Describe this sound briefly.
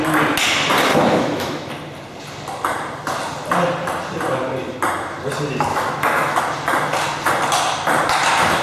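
Table tennis balls clicking off tables, paddles and the floor, from more than one table in the hall, with people talking in the background.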